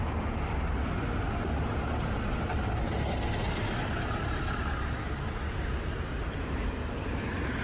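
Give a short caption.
City road traffic with buses passing: heavy engines rumbling and tyres on the road, swelling and fading several times as vehicles go by.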